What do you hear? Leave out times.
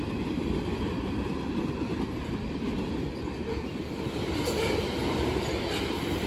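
Freight train rolling past: a steady, loud rumble of railcar wheels on the rails, with no pause in the passing cars.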